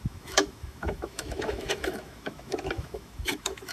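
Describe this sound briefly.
Singer Heavy Duty 4432 sewing machine stitching leather. Light scattered clicks and knocks give way to one sharp knock.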